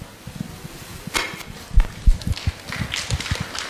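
Handling noise on a handheld microphone: a sharp click about one and a half seconds in, then two low thumps close together, with faint scattered knocks between.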